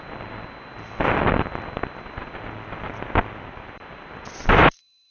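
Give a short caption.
Thunderstorm lightning static on an AM radio receiver.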